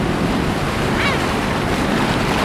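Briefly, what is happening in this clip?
Waves and wind on the open sea with seabirds calling.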